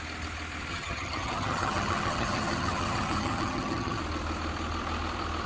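A 2001 Freightliner school bus's diesel engine idling steadily, freshly started after sitting a couple of months in freezing weather; it gets louder about a second in.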